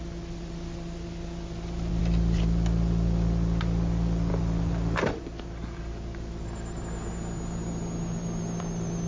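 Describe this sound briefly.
Flintlock Brown Bess musket being loaded from paper cartridges: light clicks and rattles of the ramrod and lock over a steady hum.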